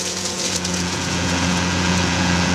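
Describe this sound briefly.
New Holland Braud over-the-row harvester working a citrus hedgerow. Its engine gives a steady drone under a dense rattling patter of shaken branches and fruit.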